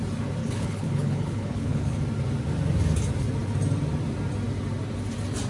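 Steady low rumble of a gas burner under a large wok, with a few light scrapes and clinks of a metal ladle and spatula against the wok as chicken pieces are stirred.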